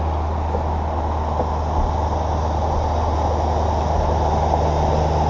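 A bass boat's motor running with a steady low hum, under an even rushing noise.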